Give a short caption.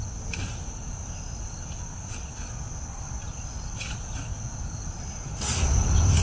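Insects trilling in one steady high tone, with a few sharp knocks of shovels striking into dirt.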